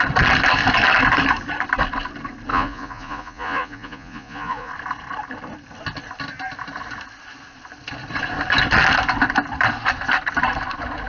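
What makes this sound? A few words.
boat hull water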